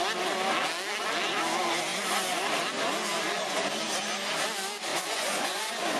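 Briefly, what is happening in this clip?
Several 85 cc two-stroke motocross bikes racing, their engines revving up and down over one another in many overlapping rising and falling pitches.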